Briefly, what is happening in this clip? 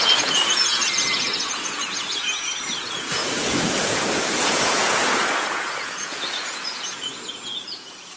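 Small birds chirping and trilling over the rush of waves, which swells and ebbs.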